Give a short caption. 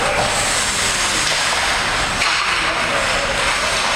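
Steady noise of ice hockey play: skates scraping and carving on the ice over a constant rumble of the rink.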